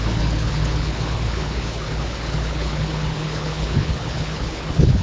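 Heavy cyclone rain falling steadily on the roads and roofs, with a low rumble under it and a couple of low thumps near the end.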